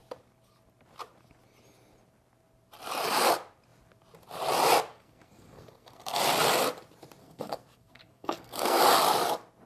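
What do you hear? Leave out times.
Quarter-inch square-notched steel trowel scraping and combing thin-set mortar across cement board.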